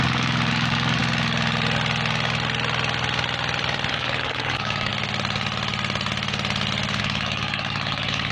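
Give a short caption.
Small farm tractor engines running under load.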